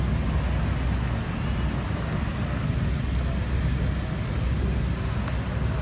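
A steady low rumble of outdoor background noise, with a brief faint click about five seconds in.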